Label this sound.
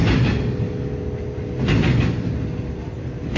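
freight train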